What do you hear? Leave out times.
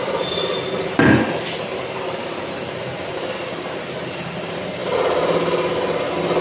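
A kitchen wall-cabinet door being swung open.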